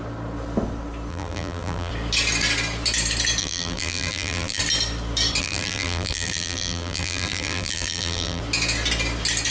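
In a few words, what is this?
spray can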